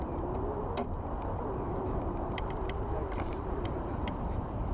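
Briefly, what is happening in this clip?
Steady, loud wind rushing over the microphone, with faint, muffled voices under it that cannot be made out.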